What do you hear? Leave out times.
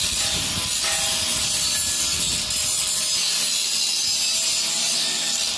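Handheld angle grinder with an abrasive disc grinding the edges of a welded sheet-metal oil tank: a steady high hiss over the motor's whine.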